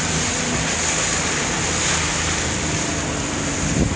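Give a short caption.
Small skiff under way in choppy water: its outboard motor running steadily under wind buffeting the microphone and water rushing and splashing against the hull.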